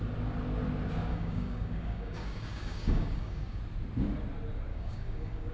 溪湖福安宮, Xihu Township - In the temple
In the temple, Traffic sound
Changhua County, Taiwan, 6 April 2017